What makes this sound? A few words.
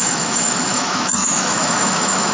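insect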